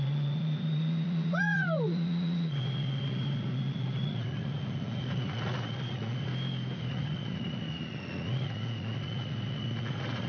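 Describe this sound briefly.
Honda Gold Wing's flat-six engine running at low trail speed, its pitch rising and falling with the throttle.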